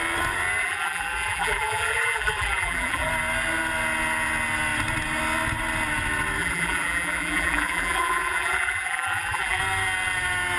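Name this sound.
motorcycle engine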